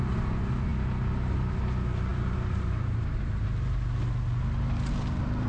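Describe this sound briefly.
A vehicle engine running steadily as it drives along.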